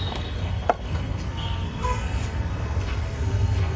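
Street traffic: a steady low rumble of vehicles with short horn toots, once shortly after the start and again around halfway, and a single sharp click.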